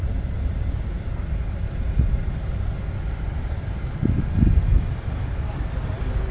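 Diesel engine of a Claas farm tractor running close by, a steady low rumble, with a few heavier low knocks about four to five seconds in.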